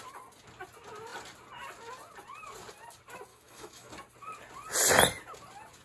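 Newborn puppies, four days old, squeaking and whimpering in short, high-pitched cries while being handled, with one brief, much louder sound about four and a half seconds in.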